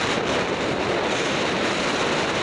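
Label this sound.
wind noise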